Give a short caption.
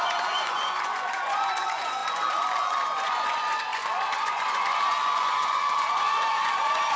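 Audience cheering and screaming, with many high voices in long overlapping cries.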